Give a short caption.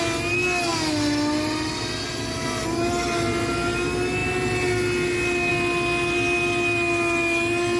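Router mounted in a router table running steadily at high speed, its bit trimming the edge of a half-inch wood panel along a template.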